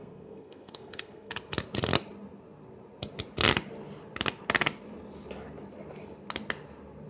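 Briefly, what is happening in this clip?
Perforated tear strip being pulled open along a thin cardboard box, tearing in several short rips with pauses between.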